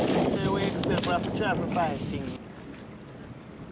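Wind buffeting the microphone, with indistinct voices for the first two and a half seconds, then dropping to a quieter steady rush.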